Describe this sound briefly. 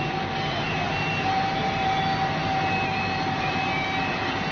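Diesel engine of an asphalt paver running steadily as it lays asphalt.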